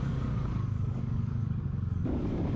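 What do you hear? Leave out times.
Motorcycle engine running steadily on the move, with wind rushing over the helmet-camera microphone.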